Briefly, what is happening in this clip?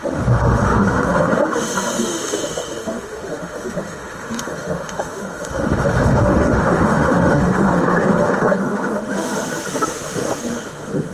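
Scuba diver's regulator underwater.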